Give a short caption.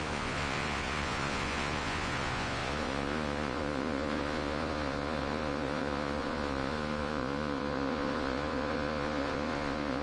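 Onboard sound of a Formula Vee race car's 1200cc Volkswagen air-cooled flat-four running at high revs, a steady engine note over heavy wind and road rumble.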